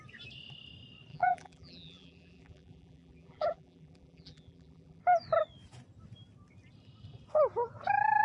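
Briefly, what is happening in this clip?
Birds calling.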